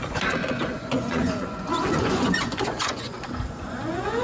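Electric forklift at work picking up a pallet: several sharp clunks and knocks from the forks and mast, with the electric motor's whine rising and then falling near the end.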